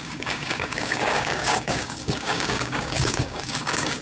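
Plastic packaging of a diamond painting kit crinkling and crackling as it is handled, with a few sharper crackles about two seconds in and past three seconds.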